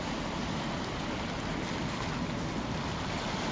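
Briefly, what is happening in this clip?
Steady rushing water noise with no distinct events.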